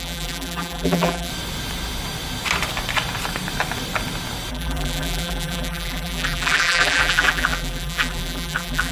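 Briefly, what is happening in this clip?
Handmade Jacob's ladder toy of cardboard matchboxes joined by ribbons, flipped over and over: each flip sets off a short cascade of light clattering as the blocks tumble down the ladder.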